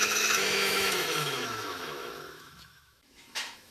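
Electric mixer grinder grinding biscuits to powder in its small steel jar. It is switched off about half a second in, and its motor winds down with a falling pitch over about two seconds. A few light clinks follow near the end.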